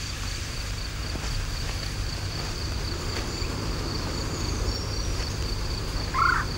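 Insects trilling, a steady high pulsing drone with faint higher chirps, and one brief lower call about six seconds in.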